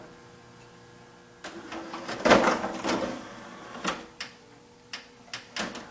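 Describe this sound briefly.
Sony five-disc CD changer's tray and carousel mechanism working.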